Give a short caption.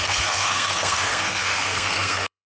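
Ginger slices and a pompano frying in hot oil in a stainless steel pan.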